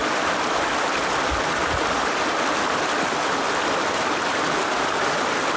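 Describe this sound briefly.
Gentle stream of the Muscoot River flowing, a steady rushing of water that does not change.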